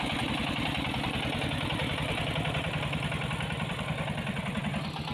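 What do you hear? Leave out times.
Small diesel engine of a homemade mini dump truck running steadily as the truck drives, with a fast, even chugging.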